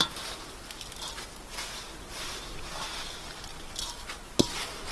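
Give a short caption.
Good King Henry seed heads, stems and leaves rustling and crackling as fingers rake through them in an enamel basin, with a few small sharp ticks scattered through.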